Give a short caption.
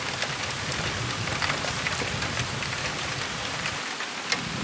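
Heavy rain falling steadily.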